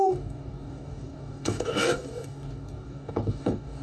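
Cutlery and dishes clattering as food is served onto plates: a short scrape about halfway through, then two sharp clinks close together near the end. A person's held hum trails off at the very start.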